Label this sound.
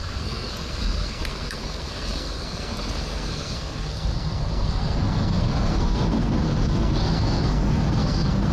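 engine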